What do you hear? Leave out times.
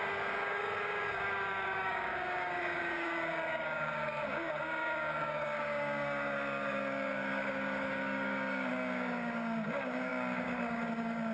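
2006 Yamaha R6's 600 cc inline-four engine running hard on track, its pitch climbing and falling as the bike accelerates and slows, broken sharply several times by gear changes, over a steady rush of wind.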